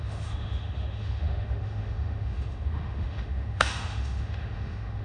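A pitched baseball smacking into the catcher's mitt: one sharp pop about three and a half seconds in, over a steady low rumble. A voice gives a short call near the end.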